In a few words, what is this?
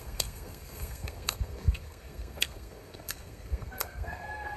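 rooster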